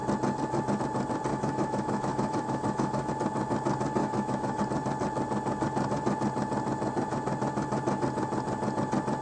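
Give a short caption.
Brother M280D embroidery machine stitching out a design: a rapid, even run of needle strokes and a steady mechanical hum as the embroidery unit moves the hoop under the needle.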